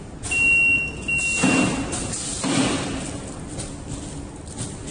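A conveyor metal detector's alarm gives two high beeps, about half a second each, as a test piece of metal passes through on a fried bread stick. This is followed by two short hissing bursts, taken here as the compressed-air reject mechanism firing.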